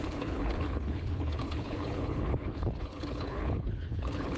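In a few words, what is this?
mountain bike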